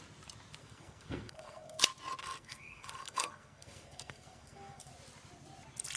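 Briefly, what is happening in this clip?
Water poured over cut hilsa fish pieces in a clay bowl, trickling and splashing as they are rinsed by hand. It comes in two spells.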